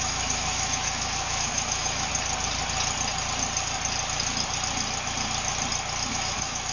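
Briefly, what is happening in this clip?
1967 VW Beetle's air-cooled flat-four engine idling steadily at about 800 rpm, warm and off choke, as its carburettor idle mixture is being set for best revs.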